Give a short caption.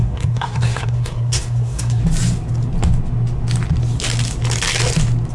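Foil trading-card pack being handled, torn open and crinkled.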